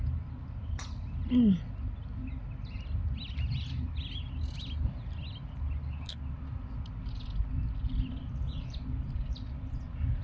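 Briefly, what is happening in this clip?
A person chewing a beef burger close to the microphone.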